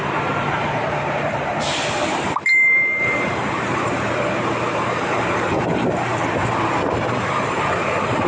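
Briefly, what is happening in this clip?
Concrete batching plant machinery running with a steady mechanical noise during a batch.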